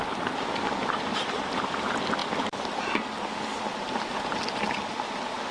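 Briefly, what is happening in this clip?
Steady rush of running water.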